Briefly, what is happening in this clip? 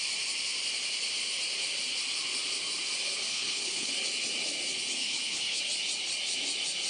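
Summer cicada chorus.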